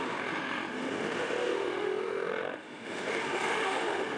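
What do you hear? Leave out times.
ATV engine running under way, its pitch rising and falling with the throttle.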